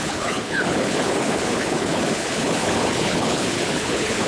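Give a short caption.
Beehive Geyser erupting: a steady, full rushing roar of its water-and-steam column.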